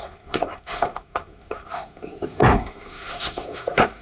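Paper pages of a large picture book being handled and turned: short papery rustles and light taps, with one louder thump about two and a half seconds in.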